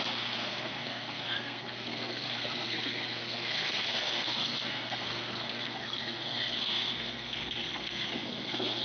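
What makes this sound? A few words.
water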